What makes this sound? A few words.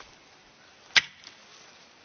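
hoe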